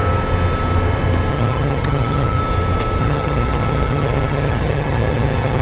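Electric commuter train standing at the platform with its doors open, its onboard equipment running with a steady low hum and a thin constant high whine. Two faint clicks come about one and a half and two and a half seconds in.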